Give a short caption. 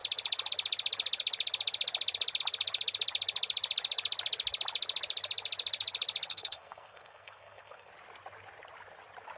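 Bar-winged prinia (ciblek) singing its long, very rapid, high-pitched trill in three bouts.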